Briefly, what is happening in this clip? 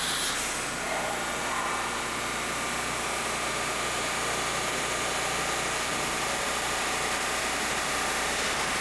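R143 subway train standing at the platform, its air-conditioning and onboard equipment running with a steady hum.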